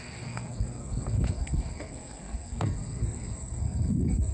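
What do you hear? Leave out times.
Steady high-pitched chorus of insects.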